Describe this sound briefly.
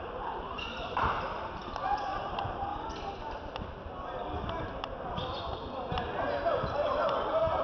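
Basketball game in a gym: indistinct chatter and calls from players and spectators, mixed with a ball bouncing on the hardwood court.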